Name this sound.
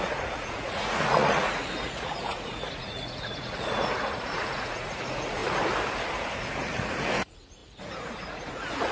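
waves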